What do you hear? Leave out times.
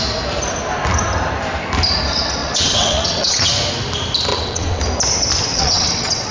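A basketball being dribbled on a hardwood court during play, with many short high sneaker squeaks and players' voices calling out, all echoing in a large sports hall.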